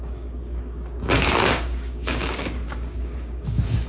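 Tarot cards being shuffled by hand: a few short rustling bursts, the loudest about one and a half seconds in.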